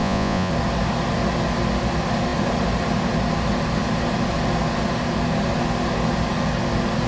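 Steady low hum with hiss and no distinct events: room or equipment background noise.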